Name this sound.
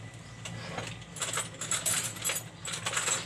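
hand tools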